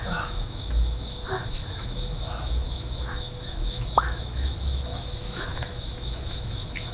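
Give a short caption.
Crickets chirping in a steady, pulsing trill, over a low steady hum.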